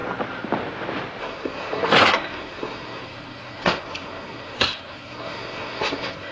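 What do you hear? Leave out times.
Objects being handled at a garage workbench.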